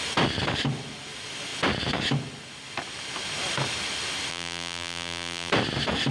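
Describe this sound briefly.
Pneumatic cable insulation stripping machine cycling.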